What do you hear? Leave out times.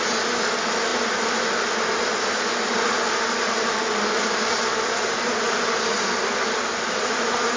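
Steady buzz of a great many honeybees crowding and flying at a hive entrance, a colony in the midst of swarming.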